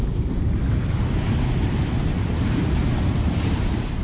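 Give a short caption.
Wind rumbling on a GoPro microphone over the wash of breaking surf.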